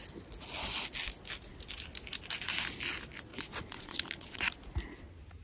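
Cut masking tape being peeled away from watercolor paper: faint, irregular crackling and small ticks that stop about four and a half seconds in.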